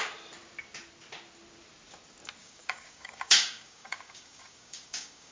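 Scattered small metal clicks and knocks from a drive coupling and its bolts being worked into place by hand on the front of a tractor engine. The loudest knock comes about three and a half seconds in.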